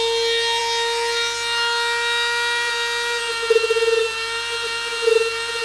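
Dremel rotary tool with a stone grinding bit running at a steady high-pitched whine as it grinds the edge of a foam-mat shield. Two short, louder rough patches come about four and five seconds in, as the bit bites into the foam.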